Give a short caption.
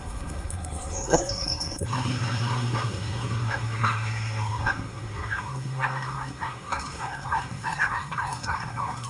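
A flock of domestic turkeys calling.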